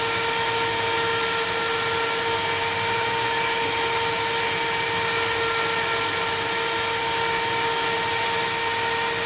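Computer CPU cooling fan running steadily: an even whirr with a steady whine.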